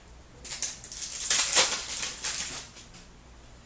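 A 2015-16 Fleer Showcase hockey card pack's wrapper being torn open and crinkled: a burst of crinkling starting just under a second in and lasting about two seconds.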